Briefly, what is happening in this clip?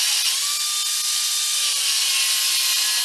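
Graphite angle grinder with a cut-off disc cutting through 15 mm thick steel plate: a steady, high grinding hiss over the motor's whine, which wavers with the load.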